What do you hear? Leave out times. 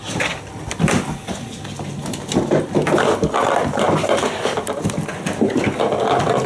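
Kittens batting a ball around a plastic circular track toy: irregular clicks, rattles and knocks of the ball and the plastic.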